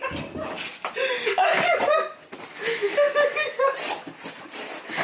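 A person laughing in short breaks, while a dog jumps up on them in greeting.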